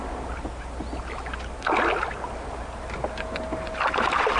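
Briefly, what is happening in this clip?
Water splashing and sloshing beside a fishing boat in a series of irregular bursts as a hooked fish thrashes at the surface and is scooped into a landing net.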